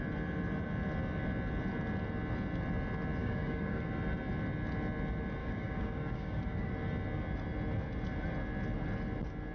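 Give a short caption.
Airbus A319 jet engines at takeoff thrust, heard inside the cabin: a steady whine of several tones over the heavy rumble of the takeoff roll.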